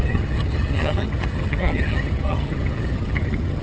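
Low, steady rumble of wind on a head-mounted GoPro Hero 2's microphone, with faint voices of players in the background.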